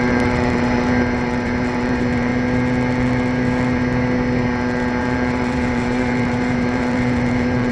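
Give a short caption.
Electric motor and propeller of a radio-controlled park-flyer plane, heard from on board: a steady whine of several stacked pitches over a continuous rush of noise.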